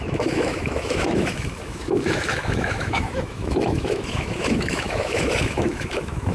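Rowboat being rowed with wooden oars: the oars working in the oarlocks and dipping into the water, a short sound about once a second, over wind buffeting the microphone.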